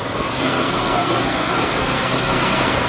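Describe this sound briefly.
Motorcycle engine running at a steady riding speed, with tyre and wind noise and other vehicles passing close by.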